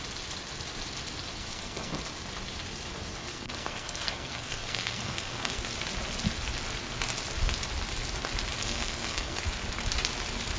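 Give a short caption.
Halved red potatoes sizzling in oil on a Blackstone flat-top griddle: a steady frying hiss scattered with small pops and crackles.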